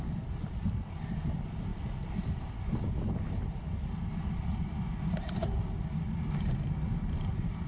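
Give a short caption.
Wind buffeting the microphone: a loud, steady low rumble with a few faint clicks.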